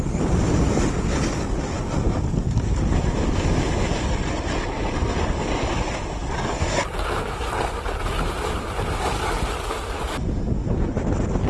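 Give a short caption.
Snowboard hissing and scraping over packed snow, with wind rushing over the camera's microphone.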